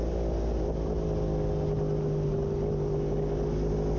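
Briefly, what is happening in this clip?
Aprilia Tuono motorcycle engine running hard at speed, heard from an onboard camera with heavy wind rumble.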